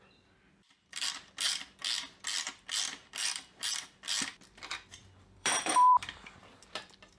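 Ratchet wrench clicking through about eight strokes, roughly two a second, as a bolt is tightened. About five and a half seconds in, a short burst of noise cuts in, followed by a brief, loud, pure test-tone beep.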